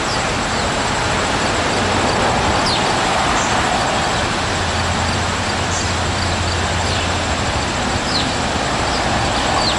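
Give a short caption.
Outdoor yard ambience: a steady background hiss with scattered faint, short chirps and a few small clicks.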